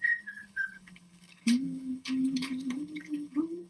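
Four short high whistled notes in the first second, then a woman humming a wavering low tune for about two seconds, with light clicks and knocks of things being handled.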